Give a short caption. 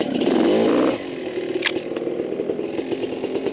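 Mountain bike rattling and clattering down a rocky singletrack trail, heard from a camera mounted on the bike or rider, with a steady buzzing drone.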